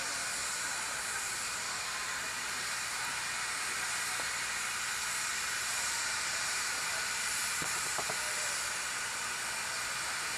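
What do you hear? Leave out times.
Narrow-gauge steam locomotive standing with steam escaping from low on its side in a steady hiss.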